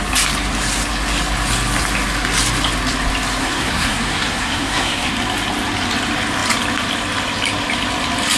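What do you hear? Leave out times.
Steady background hiss with a low hum underneath, with a few sharp clicks.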